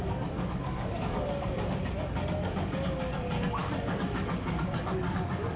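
Gasoline engine of a miniature replica 1863 Central Pacific steam locomotive idling at the station, a steady low hum.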